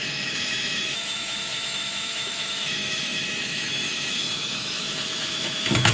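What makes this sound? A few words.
toy robot motor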